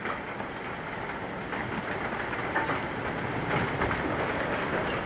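Hail mixed with rain pelting down, a dense clatter of many small hailstone impacts on the ground and surroundings, growing gradually louder. The hailstones are big enough to dent cars.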